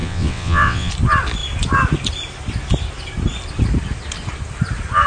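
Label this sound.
crow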